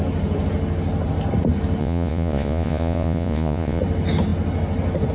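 Steady low rumble with a fast, even flutter, from an unseen engine or machine running nearby, and a single sharp knock about one and a half seconds in as the handheld microphone is passed to the next speaker.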